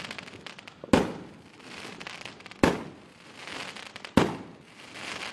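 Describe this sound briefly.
Consumer aerial fireworks bursting overhead: four sharp bangs with crackling between them.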